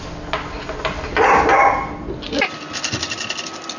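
A dog whining in the room, with a short pitched yelp about two and a half seconds in. Quick light clicks of small parts and a screwdriver being handled run through the second half.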